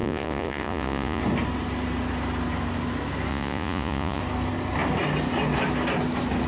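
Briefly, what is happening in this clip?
Heavy diesel engines of a Komatsu PC450LC hydraulic excavator and a loaded-by dump truck running steadily.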